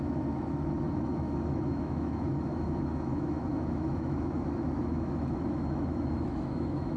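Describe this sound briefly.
Airliner cabin noise in flight: a steady, even drone of engines and rushing air, heaviest in the low range, with a faint steady high whine over it.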